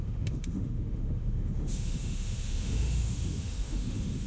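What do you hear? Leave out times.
Small boat's outboard motor running steadily under load while towing.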